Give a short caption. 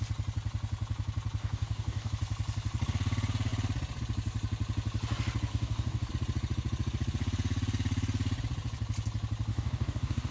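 A motor engine running steadily close by, with a low, rapid pulsing throughout.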